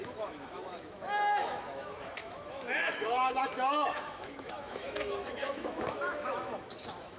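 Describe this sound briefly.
Players' voices shouting and calling across a hard outdoor football court, mixed with sharp thuds of a football being kicked and bouncing on the hard surface.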